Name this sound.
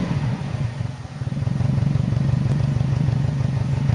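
car exhaust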